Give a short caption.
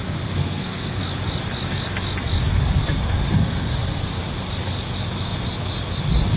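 Night insects trilling steadily in a fast pulsing rhythm.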